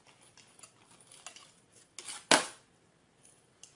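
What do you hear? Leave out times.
A small dog pawing and nosing a cardboard box and a tin on a glass-topped table: a few sharp knocks and scrapes.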